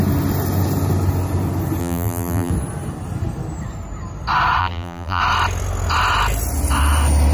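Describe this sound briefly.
John Deere 770G motor grader's diesel engine running as it plows snow, with a broad scraping rush from the blade pushing snow along the road.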